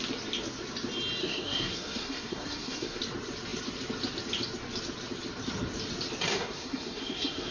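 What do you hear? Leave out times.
Kitchen knife cutting leafy greens on a plastic cutting board.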